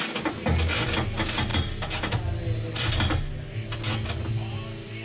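Sharp metallic clicks and rattles of cab door hardware being fitted, with a small motor whirring steadily for about four seconds from about half a second in.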